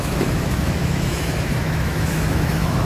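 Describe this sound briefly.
Road traffic: a steady low engine hum under tyre and road noise.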